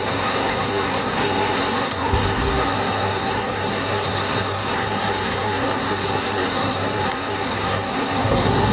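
Tractor diesel engine and a PTO-driven flail mower running steadily under load while cutting grass, a constant drone with the whirring of the rotor and its flails. A brief low thud comes about two and a half seconds in.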